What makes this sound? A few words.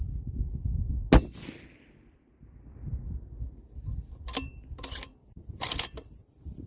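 rifle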